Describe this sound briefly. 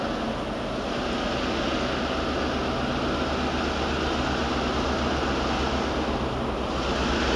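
Diesel railway locomotive rumbling low and steady, growing louder as the train approaches.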